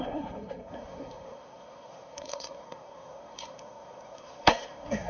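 A single axe blow striking a log on a chopping block: one sharp, loud crack about three-quarters of the way in, after a quiet stretch with a few faint clicks. A voice trails off at the very start.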